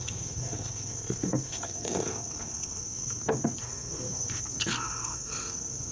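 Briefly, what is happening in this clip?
Insects chirring in one steady, shrill, unbroken tone.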